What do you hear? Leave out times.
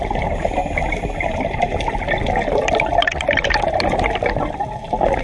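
A scuba diver breathing through a regulator, heard underwater right at the camera: long exhalations send bubbles rushing and gurgling past the housing.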